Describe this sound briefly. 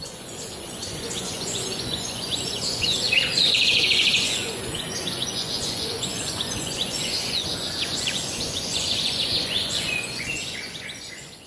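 Nature ambience of many small birds chirping and calling over a steady high hiss.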